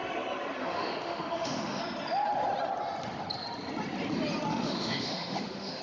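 Basketball being dribbled on a hardwood gym floor, over the voices of players and spectators echoing in the hall.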